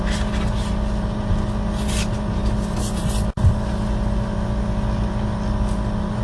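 Steady low electrical hum of room noise, with a few faint, brief rustles of paper as a label sheet is handled.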